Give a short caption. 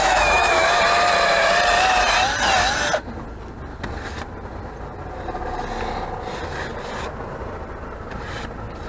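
Cordless drill spinning a wire wheel brush against a rusty steel brake drum to clean off the rust.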